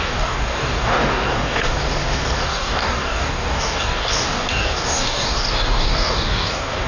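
Steady outdoor background hiss with birds chirping in quick, sweeping high notes through the middle of the stretch, and a single faint click about one and a half seconds in.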